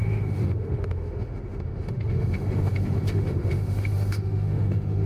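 Car driving, heard from inside the cabin: a steady low engine and road drone. A quick run of light ticks comes through it for about two seconds in the middle.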